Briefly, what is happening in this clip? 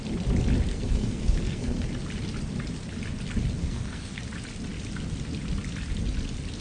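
Thunderstorm: rain falling steadily under low, rolling thunder.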